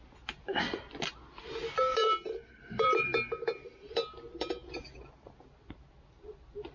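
Metal livestock bell on a leather collar clanking several times with short ringing notes, mostly in the middle, as it is worked with pliers. Small clicks and rustles of the pliers and strap come before and after.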